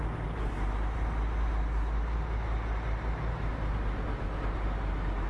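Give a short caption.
Heavy truck's diesel engine running steadily at low speed while the B-double rig maneuvers slowly.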